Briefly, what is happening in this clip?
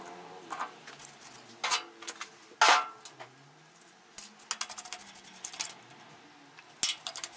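Stiff paintbrush scrubbing and scraping dirt off the metal body of an old Elgin sewing machine, in irregular strokes with occasional metal clinks.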